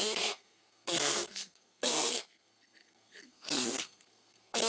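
Five short fart noises, one roughly every second.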